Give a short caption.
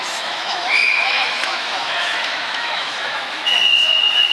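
Steady crowd chatter echoing in a gym at a wrestling tournament.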